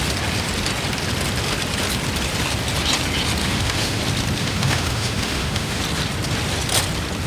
Via Belveduto, Castiglione del Lago, Perugia - Wind in the cornfield, some sounds from a building lot.
[Hi-MD-recorder Sony MZ-NH900 with external microphone Beyerdynamic MCE 82]